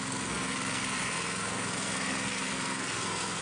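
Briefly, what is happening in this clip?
Small engine of a portable cement mixer running steadily, turning the drum with a load of concrete mix.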